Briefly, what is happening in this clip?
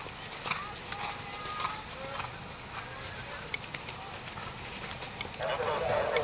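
A horse's hoofbeats as it canters a show-jumping course on dirt arena footing, a run of soft, irregular thuds.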